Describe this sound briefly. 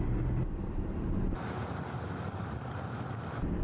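Road and engine rumble with wind noise inside a moving car, changing abruptly a few times.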